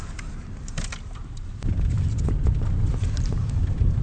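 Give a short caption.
A car on the move: a few light knocks.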